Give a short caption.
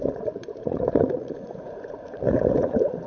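Scuba regulator exhaust bubbles heard underwater.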